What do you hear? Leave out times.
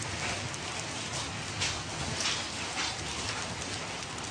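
The first drops of a rain shower falling, spattering onto a flat concrete rooftop as a steady hiss with frequent sharper splats.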